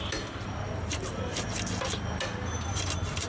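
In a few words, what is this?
fish chopping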